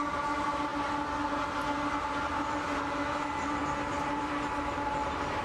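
Freight train passing close by: the trailing diesel locomotive goes past with a steady engine drone and a few held tones. Then the crude oil tank cars roll by, their wheels rumbling on the rails.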